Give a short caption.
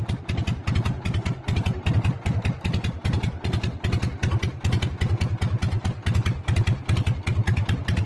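Harley-Davidson Shovelhead V-twin motorcycle engine idling steadily through open exhaust pipes, a fast, even train of exhaust pulses.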